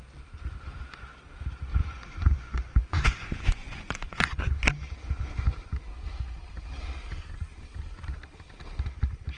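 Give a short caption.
Snowboard sliding and carving on packed snow, the board's edge scraping, with wind buffeting the camera's microphone in uneven low gusts.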